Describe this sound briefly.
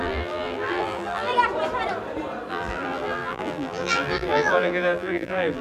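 Many people chattering at once, overlapping voices of adults and children with no single speaker standing out.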